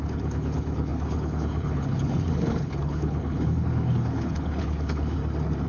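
Car engine running steadily at low revs, heard from inside the cabin while the car crawls over rough ground, with a few light rattles.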